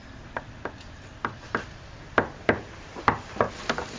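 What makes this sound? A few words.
knocking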